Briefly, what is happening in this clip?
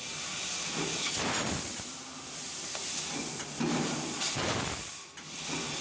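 Fiber laser tube cutting machine at work.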